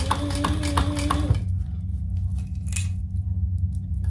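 Sewing machine stitching slowly through thick quilted layers for about a second and a half. The motor whine rises, holds and falls away as it stops, with a stitch tick about four times a second. A steady low hum carries on underneath, with a few light clicks as the fabric is handled.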